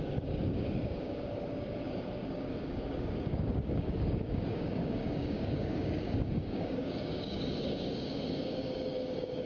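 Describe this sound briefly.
Rental go-kart heard from a camera mounted on the kart: its motor runs with a steady tone that rises and falls gently in pitch with speed through the corners, over a heavy rumble of vibration and track noise.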